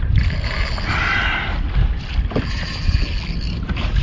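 Wind on the microphone and ocean water lapping against a plastic kayak hull, with a brief louder rush of noise about a second in.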